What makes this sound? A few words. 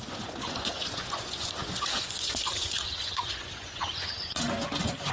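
water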